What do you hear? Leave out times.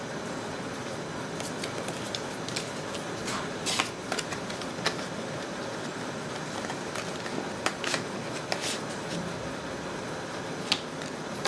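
Cardboard quick-start cards and a cardboard box insert being handled: scattered light taps and rustles at irregular moments over a steady background hiss.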